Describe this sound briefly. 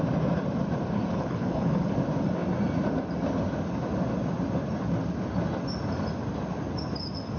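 Vintage Sydney electric tram running on its track, a steady rumble that builds as it draws near.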